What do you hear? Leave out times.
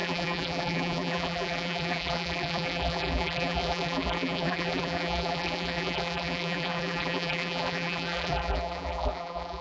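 Passenger coaches of an Amrit Bharat Express rushing past close by at speed, with a loud, steady roar of wheels on rails.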